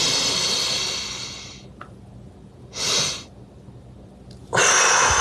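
A woman's deep breath in lasting about two seconds, then a short extra sip of air about a second later, then a long, louder breath out through pursed lips starting about four and a half seconds in.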